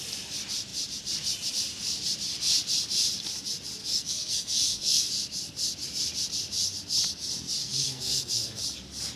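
Stiff-bristled hand brush scrubbing wet cement plaster in rapid, even strokes, washing off the surface mortar to expose the aggregate for a washed-aggregate finish.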